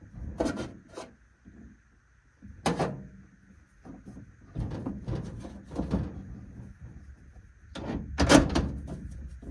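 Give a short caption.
Irregular clicks, knocks and rustling as hands handle heavy red battery cables and fit a cable lug onto a bus bar stud, with a faint steady high tone underneath.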